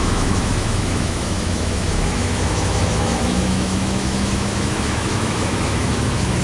大王村, Taimali Township - Train traveling through
Train traveling through
Zoom H2n MS +XY
Taitung County, Taiwan, 5 September, 09:44